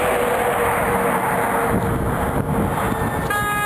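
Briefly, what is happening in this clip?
Trucks driving past one after another and sounding their horns in repeated long blasts, some chords of several notes, over the rumble of engines and tyres.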